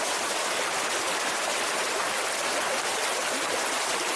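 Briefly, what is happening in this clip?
Shallow mountain stream running over stones, a steady rush of water.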